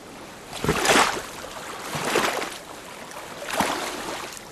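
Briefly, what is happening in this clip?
Small lake waves lapping at the shore.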